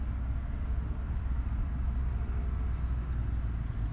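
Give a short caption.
Steady low rumble of wind buffeting the microphone, mixed with distant engine noise.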